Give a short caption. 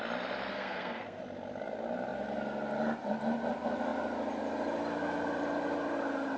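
Heavy diesel engine of a loaded log truck labouring up a steep dirt grade, its pitch wavering under load.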